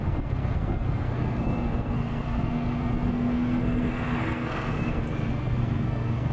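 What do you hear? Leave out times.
Motorcycle engine running at riding speed, with wind and road noise and other vehicles' engines close by.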